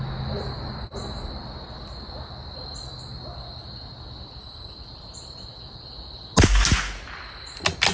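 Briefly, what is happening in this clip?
CZ 457 Varmint bolt-action .22 LR rifle firing three single shots.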